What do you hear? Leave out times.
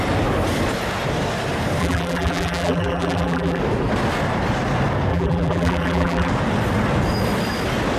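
Double-stack container cars of a long freight train rolling past: steady rumble and rattle of steel wheels on the rails, with brief faint high wheel squeals now and then.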